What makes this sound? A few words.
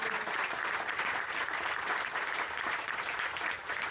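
applause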